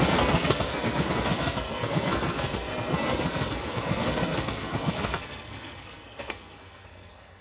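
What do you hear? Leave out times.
JR Shikoku 2700 series diesel limited express train passing close by, its wheels clattering rhythmically over the rail joints.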